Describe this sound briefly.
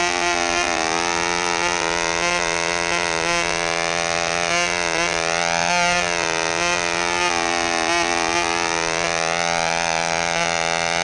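Fox .35 two-stroke glow engine of a Sig Spad-7 control-line model running flat out in flight. Its high buzzing pitch rises and falls over and over as the plane circles.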